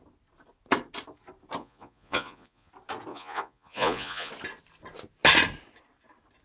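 Steel wheel rims lifted out of an electrolysis rust-removal water bath: light knocks of metal at first, then water pouring and splashing off the rims about halfway through, followed by a loud knock.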